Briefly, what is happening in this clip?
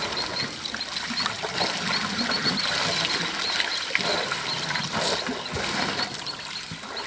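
African elephants drinking at a waterhole: water splashing and trickling as they draw it up in their trunks and squirt it into their mouths. A rapid, high chirping runs steadily underneath.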